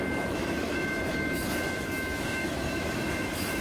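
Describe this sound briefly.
Freight train of autorack cars rolling past: a steady rumble of steel wheels on rail with irregular clicks as the wheels cross rail joints. A steady high ringing tone sits over it.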